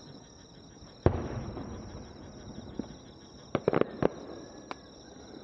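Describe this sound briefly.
Aerial firework shells bursting.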